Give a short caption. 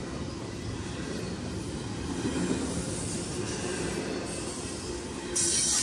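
CSX freight train's cars rolling past on the rails, a steady loud rumble of wheels on track.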